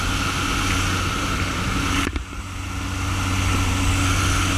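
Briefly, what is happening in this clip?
Twin Otter jump plane's turboprop engines droning with the rush of air through the open door, heard from inside the cabin.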